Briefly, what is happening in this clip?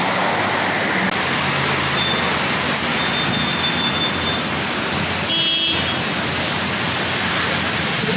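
Steady rushing outdoor noise of a blizzard night.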